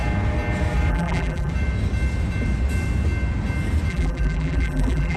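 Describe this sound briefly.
Freight train rolling past with a steady heavy rumble, and a diesel locomotive's air horn sounding.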